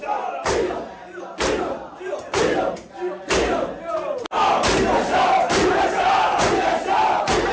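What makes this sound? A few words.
chanting crowd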